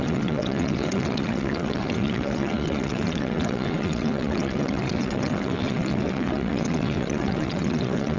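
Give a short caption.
GE dishwasher running mid-cycle: a steady rush and splash of water sprayed through the tub, with a low hum underneath.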